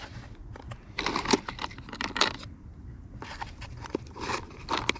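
A hand rummaging in a plastic tackle box, with small plastic tools and floats clicking and rattling against each other in two bouts of clatter.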